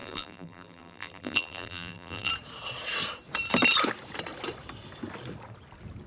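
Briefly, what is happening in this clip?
Irregular knocks and metallic clinks of gear being handled aboard a small river fishing boat.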